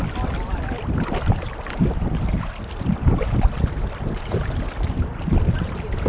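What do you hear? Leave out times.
Multi-person canoe being paddled: irregular paddle strokes and water moving along the hull, with wind rumbling on the microphone.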